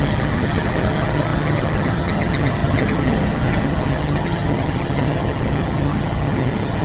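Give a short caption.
Steady backyard ambience.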